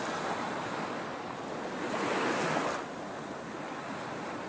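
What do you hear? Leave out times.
Small ocean waves washing up on a sandy beach.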